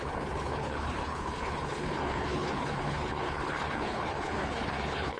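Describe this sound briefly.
A helicopter hovering overhead gives a steady low drone.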